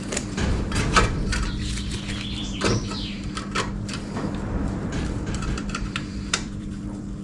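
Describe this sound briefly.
Gloved hands handling small metal parts on a steel tractor dash panel: scattered light clicks and taps as a gauge and plate are set in place, over a steady low hum.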